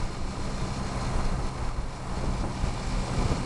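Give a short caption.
Classic car's engine running at highway speed, heard from the driver's seat over wind and road noise.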